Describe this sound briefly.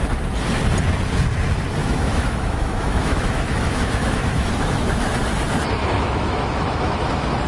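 Wind rushing past a moving car's open window and buffeting the microphone, over steady road noise.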